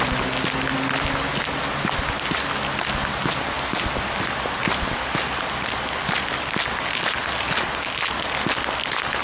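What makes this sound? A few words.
footsteps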